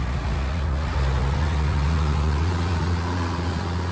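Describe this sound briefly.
Heavy diesel engine of earth-moving machinery, running loud and low and rising and falling with load.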